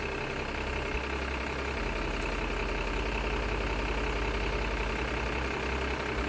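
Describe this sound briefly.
A large diesel engine idling steadily, a constant drone with no change in speed.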